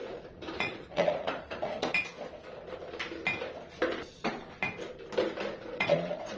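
Ping pong balls bouncing off a plate and dropping into a plastic bucket: a quick, irregular run of sharp light clicks and taps.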